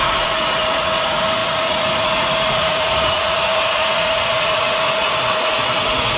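ESU sound decoder in a Märklin H0 Krokodil (Ce 6/8) model playing the electric locomotive's running sound while the model drives: a steady whine held at one pitch over an even hiss.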